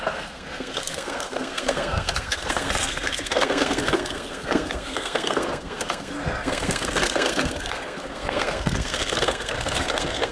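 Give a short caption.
Mountain bike ridden over a dry, stony dirt trail: tyres crunching on gravel and loose stones, with the bike rattling and knocking over bumps, and a low rumble of wind on the microphone.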